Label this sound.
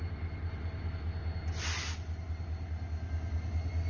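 diesel locomotive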